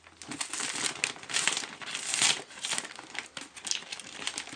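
Paper sack of dry dog food crinkling and rustling in irregular bursts as it is opened and handled.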